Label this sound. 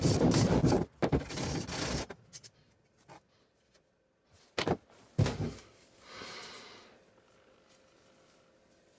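wire brush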